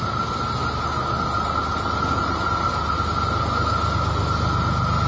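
BNSF diesel-electric freight locomotives approaching at a distance: a steady low engine rumble with a steady high tone above it, growing slowly louder near the end.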